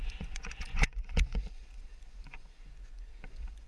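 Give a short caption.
Rossignol skis turning through soft snow on a steep run: a hiss and scrape of the skis on the snow that swells with each turn, over a low rumble and many small clicks.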